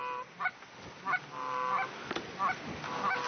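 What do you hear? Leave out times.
Goose honking: a rapid, dense run of short honks and clucks, many overlapping.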